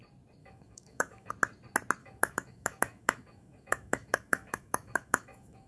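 A rapid series of light, sharp clicks, about five a second, in two runs with a short break between.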